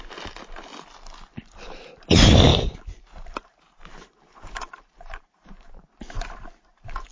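Crunching footsteps and rustling in dry alpine grass, short irregular steps about two a second, with one loud scraping rustle about two seconds in.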